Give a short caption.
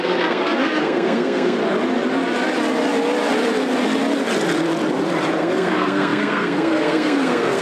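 Several midget race cars running laps on a dirt oval, their four-cylinder engines overlapping and repeatedly rising and falling in pitch as the drivers accelerate and lift off the throttle.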